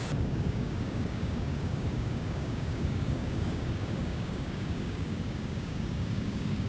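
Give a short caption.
Ocean surf breaking on a rocky shore, with wind on the microphone: a steady rushing hiss and low rumble.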